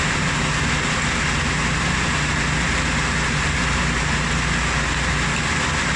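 Steady background noise: an even hiss with a low hum underneath, unchanging throughout, with no distinct events standing out.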